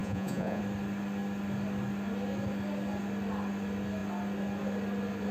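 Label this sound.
hum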